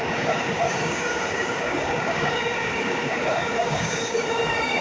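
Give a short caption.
Electric subway train running through an underground station.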